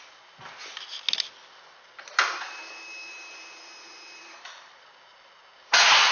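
Switch clicks, then a faint steady hum for about two seconds as the ignition of a 2016 Harley-Davidson Road Glide Special is switched on. Near the end the starter cranks and the Twin Cam 103 V-twin fires up loudly.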